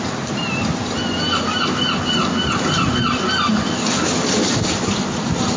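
Gull calling faintly in a quick run of about ten short, clipped notes, roughly four a second, after one lone call under half a second in. A brief rush of noise follows about three and a half seconds in.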